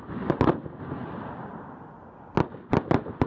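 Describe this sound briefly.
Aerial fireworks shells launching and bursting: many sharp bangs in quick clusters, with a low rumble carrying on between them.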